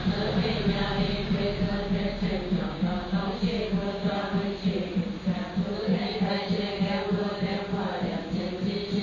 碧雲寺, Hsiao Liouciou Island - In the temple
In the temple